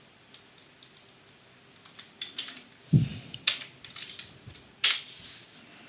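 Computer keyboard being typed on: a faint, scattered run of key clicks starting about two seconds in, with a few louder key strikes.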